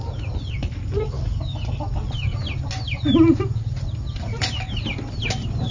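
Chickens calling: many short, high calls that fall in pitch, several a second, with a lower call about three seconds in and a few sharp clicks.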